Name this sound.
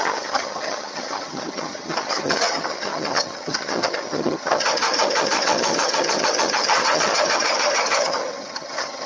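hydraulic breaker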